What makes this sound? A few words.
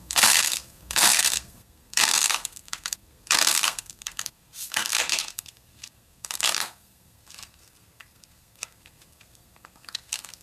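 clay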